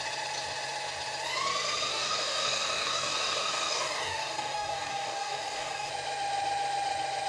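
AL310 mill table power feed running, its motor and gearbox giving a steady whine as it drives the table. The pitch rises about a second in, holds, then falls back a few seconds later. It cuts off abruptly at the end as the newly fitted limit switch is tested.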